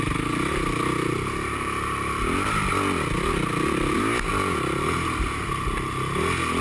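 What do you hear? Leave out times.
Honda TRX450R quad's single-cylinder four-stroke engine revving up and down at race pace off-road, heard from an onboard GoPro, with scattered sharp knocks and clatter over rough ground.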